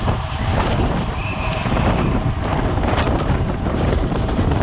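Wind rushing over the microphone of a bicycle-mounted camera at race speed, a loud, steady rumble.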